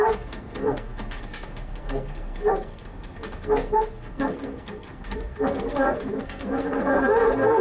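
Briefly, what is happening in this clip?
Bassoon played with extended techniques in free improvisation: short, scattered pitched blips among small sharp clicks.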